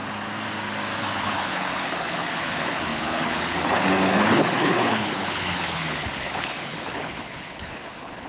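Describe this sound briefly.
Engine of a lifted four-wheel-drive pickup truck pulling up a steep dirt slope.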